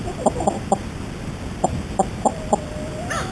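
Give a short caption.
Hens clucking close by: short, sharp clucks in quick runs of two to four.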